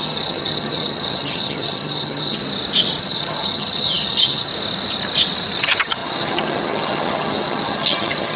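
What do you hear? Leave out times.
Insects chirring in a steady, continuous high trill.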